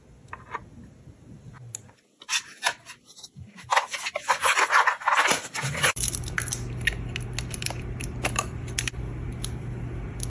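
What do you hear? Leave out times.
Close-up handling of makeup packaging: a few sharp clicks.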